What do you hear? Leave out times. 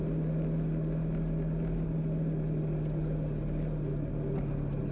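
Engine of an off-road vehicle running at a steady pace along a sandy trail, a constant loud drone with low rumble underneath.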